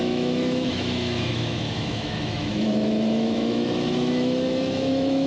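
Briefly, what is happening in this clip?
1968 Ford GT40 Mk1's mid-mounted Ford small-block V8, heard from inside the cockpit, pulling hard with revs climbing.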